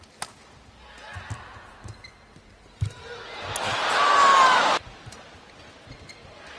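Badminton match sound: a few sharp racket hits on the shuttlecock and light footwork on the court. About two and a half seconds in, crowd noise swells, with a brief squeal like a shoe on the court floor, and the noise cuts off abruptly about four and a half seconds in.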